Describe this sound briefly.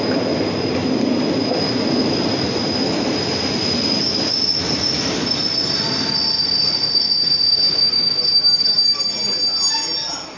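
A diesel-hauled passenger train pulling into a station platform.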